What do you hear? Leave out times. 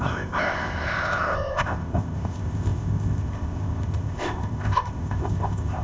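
Chickens.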